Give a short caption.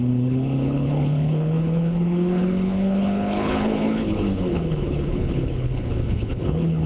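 Vauxhall Astra Mk2's 1.4-litre four-cylinder petrol engine under hard acceleration, heard from inside the cabin.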